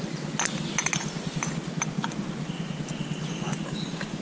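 Scattered light clicks and taps of a utensil against a pan as coconut fat is put in for frying.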